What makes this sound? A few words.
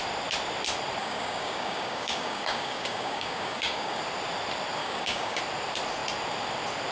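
taps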